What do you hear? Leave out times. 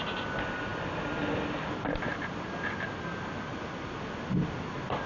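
A few light keystroke clicks from typing on a laptop keyboard.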